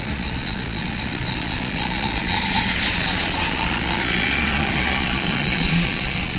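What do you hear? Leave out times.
Toy train running on plastic track, a steady whir and rattle that grows a little louder as its freight wagons come past.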